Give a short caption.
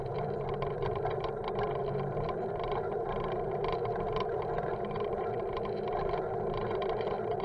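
Steady rush of wind and road rumble from a bicycle ride, picked up through a sealed action-camera housing, with small clicks and rattles from bumps in the road surface.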